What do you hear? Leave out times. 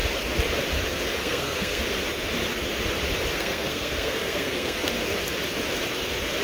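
Steady rushing of a flowing creek, with wind rumbling on the microphone.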